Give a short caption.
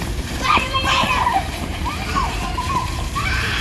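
Young children's voices calling out and squealing as they play.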